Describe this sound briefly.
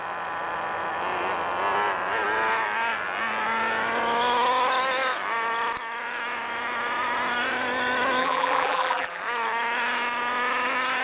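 HPI MT2 nitro RC monster truck's small two-stroke glow engine screaming at high revs, its whine rising as it accelerates and dropping as the throttle eases, over and over.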